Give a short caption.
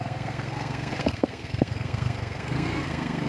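Motorcycle engine running under way on a bumpy dirt road.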